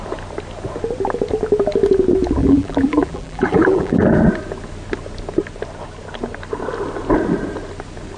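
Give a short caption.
Muffled underwater sound of shallow sea water sloshing and gurgling around a waterproof camera as it moves over the seabed.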